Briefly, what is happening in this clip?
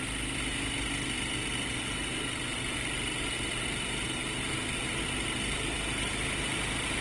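Quad (ATV) engine running steadily under way.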